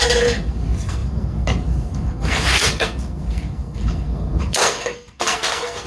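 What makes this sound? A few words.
dart blaster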